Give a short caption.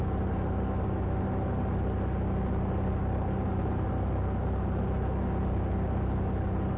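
Jabiru light aircraft's piston engine and propeller running steadily, heard loud from inside the cockpit while taxiing.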